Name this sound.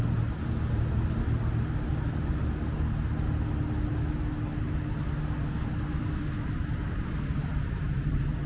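engine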